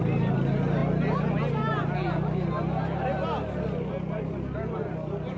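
Crowd of men chattering and talking over one another, with a steady low hum underneath that fades out about four and a half seconds in.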